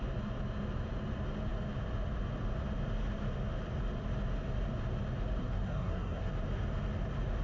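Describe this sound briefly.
Heavy wind noise on the microphone of a Yamaha MT-09 at track speed, with the bike's three-cylinder engine running underneath, its note rising faintly now and then.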